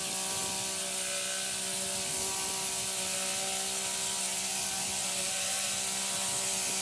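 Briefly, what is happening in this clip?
Small two-stroke engine of a gas-powered hedge/string trimmer running steadily at high speed.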